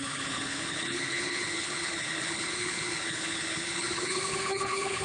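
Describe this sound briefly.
Skystars Angela145 cinewhoop FPV drone's motors and propellers whining, heard close up from the drone's own camera, the pitch rising and falling with throttle.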